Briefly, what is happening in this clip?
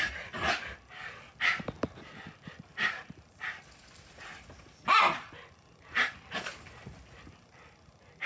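Two Shiba Inus barking and yipping in short bursts as they play rough on a bed. Four loud barks stand out.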